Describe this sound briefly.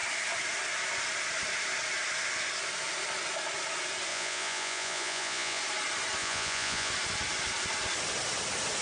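Copra expeller and oil-mill machinery running, a loud, steady mechanical noise with hiss.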